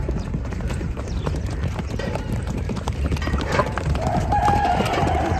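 Beetal goats' hooves clicking and scuffing on dry ground as the herd walks in. About three and a half seconds in, a single long animal call starts, holds its pitch and then falls away near the end.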